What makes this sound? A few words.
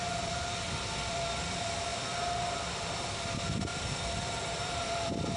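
warning siren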